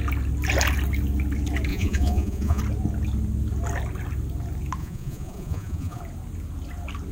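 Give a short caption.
Small ripples lapping at rocks in shallow lake water: soft, irregular little splashes and trickles over a steady low rumble.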